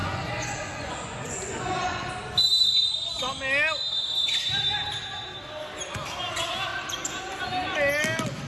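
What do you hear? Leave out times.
Basketball game in a large gym: a ball bouncing on a hardwood court, sneakers giving short high squeaks, and players' voices echoing in the hall.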